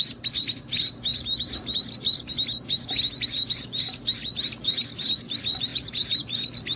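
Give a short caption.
Finch nestlings begging to be fed.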